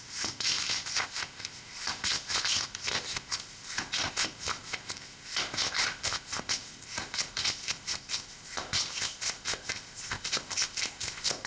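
A small deck of Lenormand cards shuffled by hand: quick, uneven flicks and rustles of cards slipping against each other, in spells with short pauses. It stops near the end.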